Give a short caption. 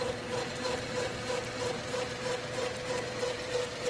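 South Bend metal lathe running under power.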